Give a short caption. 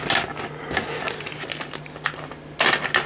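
A padded mailing envelope being crinkled and torn open by hand: irregular rustles and rips.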